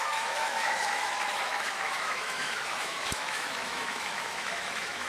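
Audience applauding steadily, with one sharp click a little past the midpoint.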